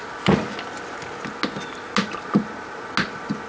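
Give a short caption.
Sharp clicks and taps of hard plastic parts being handled: a ShurFlo RV water pump's head and pressure-switch parts knocking together in the hands.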